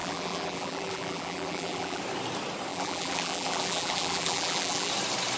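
Steady running din of a borewell drilling rig's diesel engine, mixed with the hiss of a gas cutting torch burning through the steel pipe at the bore hole.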